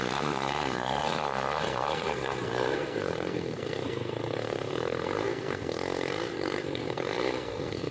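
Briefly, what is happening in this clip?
Small trail motorcycle engine revving hard on a steep dirt climb, its pitch rising and falling as the throttle works against the slope.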